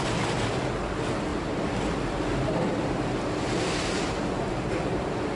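Crisp vacuum-fried jackfruit chips pouring from a perforated steel basket into an aluminium foil bag, a rushing rattle with foil rustle that swells near the start and again about four seconds in. A steady low hum runs underneath.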